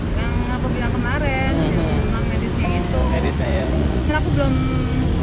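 Voices in conversation, too indistinct to make out, over a steady low rumble of motor vehicles.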